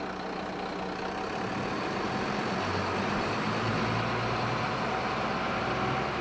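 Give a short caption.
Two coupled diesel sugar-cane locomotives on narrow-gauge track pulling away, their engines running under load.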